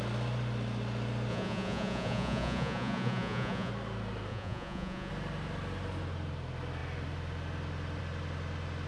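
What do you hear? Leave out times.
Old Hyster forklift's propane engine, which the owner takes for a flathead Continental four-cylinder, running while the forklift is driven slowly.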